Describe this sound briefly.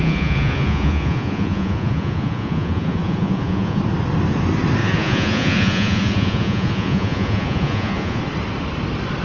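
Road traffic going past: trucks, a bus, cars and motorcycles, with engines rumbling and swelling as heavier vehicles pass.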